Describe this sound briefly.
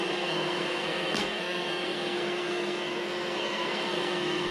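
iRobot Roomba j7 robot vacuum running: a steady whir of its motor and brushes.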